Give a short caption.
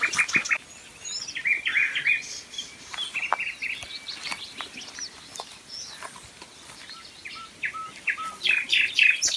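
Birds chirping and calling, several short high calls at a time.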